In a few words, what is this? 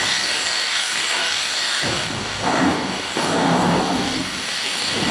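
trowel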